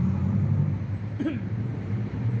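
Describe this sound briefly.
Motor vehicle engine idling, a steady low hum.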